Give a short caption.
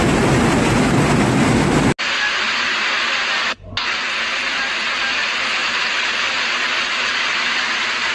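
Flash-flood torrent of muddy water rushing: a loud, steady rush of water.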